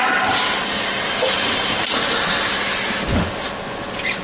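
Steady hiss, with a few light clicks and knocks as a Nordmende Transita transistor radio is picked up and turned over in the hands, the sharpest click about two seconds in.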